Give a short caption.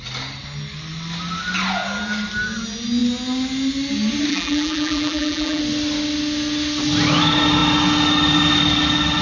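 The spindle of a metal-cutting CNC router spins up.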